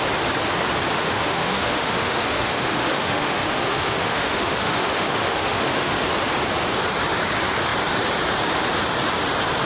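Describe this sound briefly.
Steady rush of water from Fukiware Falls, a wide, low waterfall, and the rapids pouring over its bedrock riverbed.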